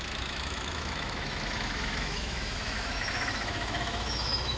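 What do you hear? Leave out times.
Busy town-street traffic: engines of passing cars, buses and trucks rumbling steadily, with vehicle horns tooting.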